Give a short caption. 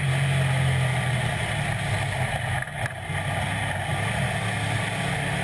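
A street stock race car's engine, heard from inside the car, running loud throughout.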